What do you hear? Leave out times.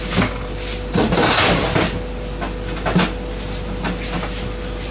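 Someone rummaging through kitchen storage while searching for something.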